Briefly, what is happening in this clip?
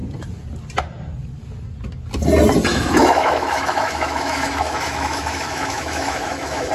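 Commercial tankless (flush-valve) toilet flushing.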